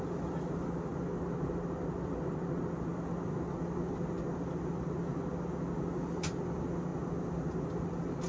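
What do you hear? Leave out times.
Steady in-flight cabin noise inside an Airbus A321 twin-jet: engine and airflow noise with a constant low hum.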